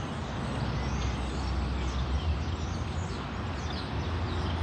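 Low engine rumble of a heavy road vehicle, growing louder from about half a second in and staying loud through the middle.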